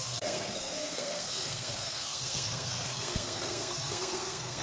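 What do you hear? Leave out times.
Handheld electric stone cutter with a diamond blade cutting along a wet granite slab.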